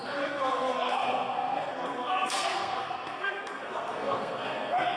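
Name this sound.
handball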